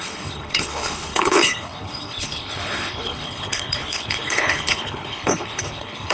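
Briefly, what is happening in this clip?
Glass clinking and knocking in short sharp clinks.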